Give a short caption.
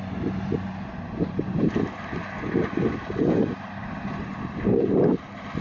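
Kubota DC70 combine harvester's diesel engine running steadily as the machine cuts and threshes rice, with gusts of wind buffeting the microphone.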